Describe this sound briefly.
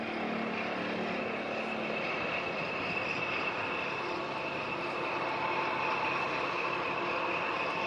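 Steady mechanical drone of large marine diesel engines, with a high whine running through it.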